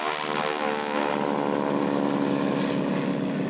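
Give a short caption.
North American T-6 Texans' nine-cylinder Pratt & Whitney R-1340 radial engines running at climb power as the aircraft fly low overhead. The sound is a loud, steady propeller drone.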